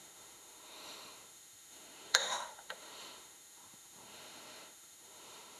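Soft, regular breathing close to the microphone while a metal spoon ladles sauce from a clay pot onto rice, with one sharp clink of the spoon against the dishes a little under two and a half seconds in and a couple of lighter taps after it.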